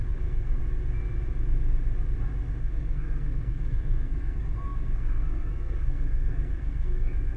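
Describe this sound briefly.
Diesel engines of Caterpillar hydraulic excavators running with a steady low rumble.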